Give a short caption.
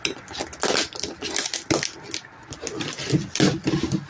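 A cardboard shipping box being handled and opened by hand: a run of irregular taps, clicks and scrapes of cardboard, with some rustling of packing paper.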